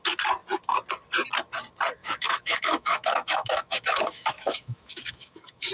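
Scissors cutting through a folded paper plate: a quick run of faint snips and paper scraping that stops about five seconds in.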